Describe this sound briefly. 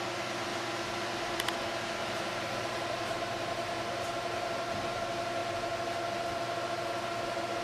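Four Delta AFB1212SH 120 mm high-speed fans running at full speed (up to 3400 rpm) on a water-cooling radiator: a steady rush of air with a constant whine.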